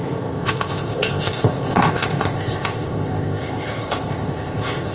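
Wooden spoon stirring strawberry jam at a hard rolling boil in a steel pot, scraping and knocking lightly against the pot's sides and bottom, the sharpest knock about two seconds in. A low steady hum lies underneath.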